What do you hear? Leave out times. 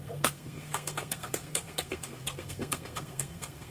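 Close-up chewing of raw vegetables eaten with rice.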